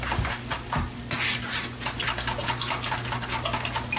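Eggs, milk and shredded cheese being stirred in a mixing bowl to break up the yolks: a utensil clicks rapidly and irregularly against the bowl.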